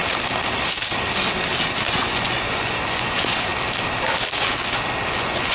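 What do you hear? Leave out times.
A dog nosing and mouthing a newspaper in a plastic bag on wet pavement: scattered crinkles and scrapes of the bag.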